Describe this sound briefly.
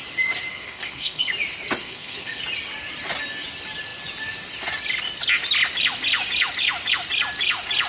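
Small songbirds chirping in quick, repeated trills with a few short held whistled notes, over a steady high-pitched insect drone.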